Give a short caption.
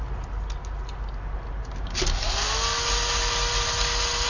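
Cordless drill/driver driving in the screws that hold a box-fan motor to its frame.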